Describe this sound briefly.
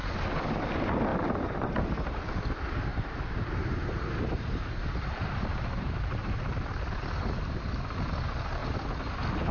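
Wind buffeting a helmet or chest-mounted GoPro's microphone as a mountain bike rolls fast down a bike-park trail: a steady, loud rumble with a shifting hiss from the riding underneath.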